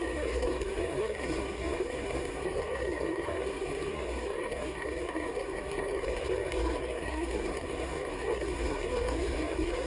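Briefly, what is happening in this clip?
Steady wind and road rumble on a road bike's handlebar-mounted camera while riding uphill: a constant muffled rush with a low rumble and no clear events.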